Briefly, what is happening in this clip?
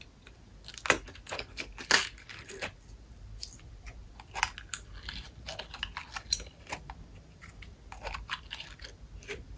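Slime being squeezed and mixed by hand.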